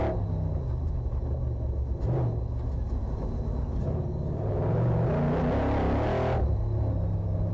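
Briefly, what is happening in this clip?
Audi V8 engine of an off-road racing special, heard from inside the cabin at full effort: the revs climb, break off at gear changes and climb again, over and over.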